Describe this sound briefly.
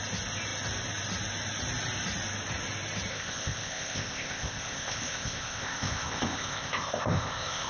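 Pork pieces sizzling in hot oil in a stainless steel pot: a steady frying hiss.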